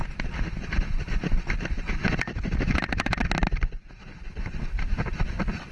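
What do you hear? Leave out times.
Handling noise from a GoPro strapped to a running poodle's back: the camera and its harness knocking and rattling against her.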